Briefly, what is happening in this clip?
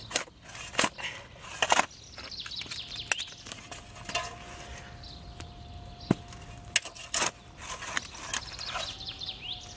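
Steel spade blade chopping and scraping into lawn turf and soil, cutting out squares of sod: a string of sharp cuts and scrapes at irregular intervals. Birds sing faintly now and then.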